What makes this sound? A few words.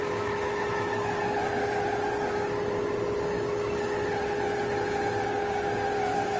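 bandsaw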